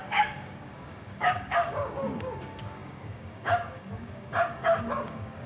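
A dog barking in short barks, singly and in pairs, four bouts of them.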